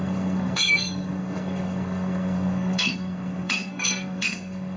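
Hammer blows on metal: six sharp, irregularly spaced strikes, each with a brief metallic ring, over a steady low hum.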